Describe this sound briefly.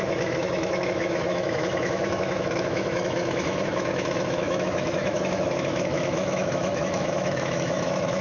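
Yamaha 150 HP HPDI outboard, a direct-injected V6 two-stroke, running steadily at idle with its cowling off.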